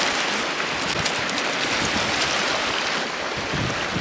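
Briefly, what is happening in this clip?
Small waves washing onto a pebble shore.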